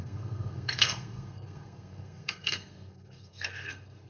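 Stainless-steel bowls clinking and knocking a few times, the loudest about a second in, as chopped coriander is tipped from a small steel bowl into the mixing bowl of dry batter ingredients.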